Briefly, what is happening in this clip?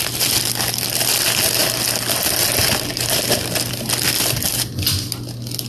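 Packaging being crinkled and crumpled by hand.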